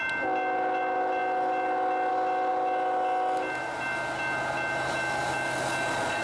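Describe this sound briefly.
Railroad grade-crossing warning bell ringing steadily.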